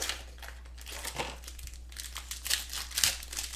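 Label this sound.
plastic wrapper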